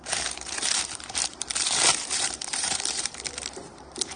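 Clear plastic packaging bag crinkling and rustling as it is handled, in uneven spurts, loudest about two seconds in.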